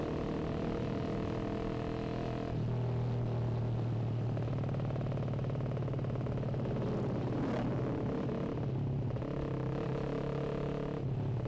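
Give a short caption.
Suzuki Satria F150 with a ported head running through a loud road-race exhaust, ridden at speed. Its single-cylinder four-stroke engine holds a steady note, which breaks and steps in pitch at gear changes several times.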